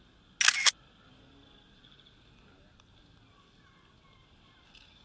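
A camera shutter firing once, a quick double click, about half a second in, over faint outdoor background noise.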